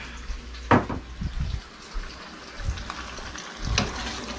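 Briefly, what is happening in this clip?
Mushrooms and thick cream sauce sizzling in a hot frying pan, with a few knocks and clinks of a jar and spoon.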